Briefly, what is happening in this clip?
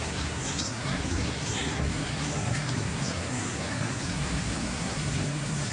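Outdoor ambience: a steady rush of background noise with small birds chirping over it, and a low hum that swells and fades a few times.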